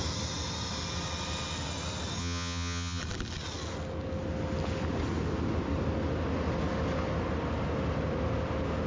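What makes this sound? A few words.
chainsaw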